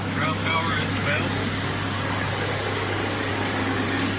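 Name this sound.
diesel engine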